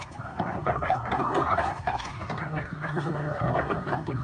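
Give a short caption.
A flock of gamefowl hens and roosters clucking and calling.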